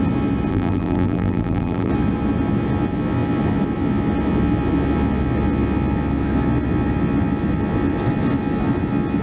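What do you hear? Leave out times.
Cabin noise of an Airbus A320-214 climbing out after takeoff, its CFM56 jet engines under climb power. It is a steady, loud rush with several steady whining tones over it.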